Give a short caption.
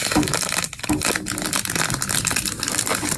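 Crinkling and rustling of a small clear plastic packet being handled and picked at with the fingers, an irregular run of crackles and small sharp ticks.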